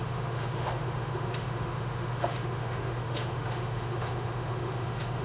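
Steady low room hum with faint scattered ticks and clicks.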